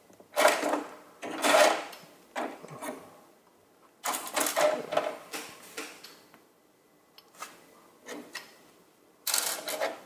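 Small plastic toy parts clattering and rattling as they are handled and searched through, in about eight sudden bursts of a second or less with quiet gaps between them.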